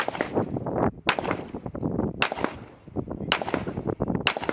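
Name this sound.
pistol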